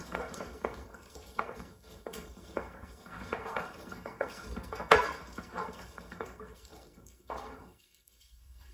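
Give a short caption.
A lemon half being twisted and pressed by hand on a plastic citrus reamer over a glass jar.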